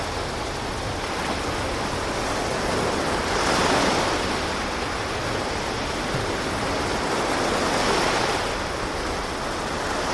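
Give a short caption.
Ocean waves washing on a shore.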